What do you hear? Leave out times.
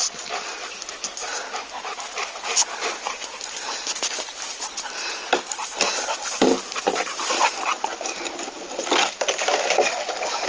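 Dog panting, with many short clicks and knocks.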